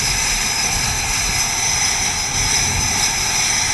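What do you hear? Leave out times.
F/A-18 jet engines running on a carrier flight deck: a steady roar and high hiss, with a rumble that comes and goes underneath.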